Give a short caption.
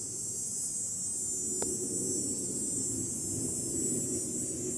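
A steady high-pitched insect chorus.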